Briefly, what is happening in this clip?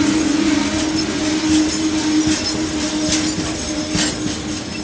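Freight train of railway tank wagons rolling past close by, wheels clattering rhythmically over the rail joints.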